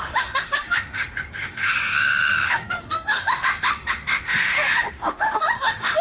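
A person laughing in quick, choppy bursts, with a longer drawn-out stretch about one and a half seconds in.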